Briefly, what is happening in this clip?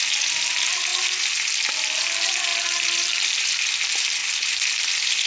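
Frying in hot oil.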